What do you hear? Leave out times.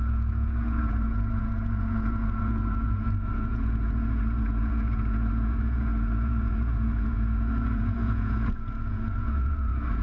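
Sport motorcycle engine running steadily at low revs as the bike rolls down the pit lane.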